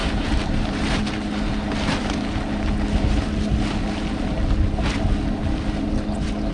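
Wind buffeting the microphone over the steady hum of a boat motor running, with a few short rustles about one, two and five seconds in.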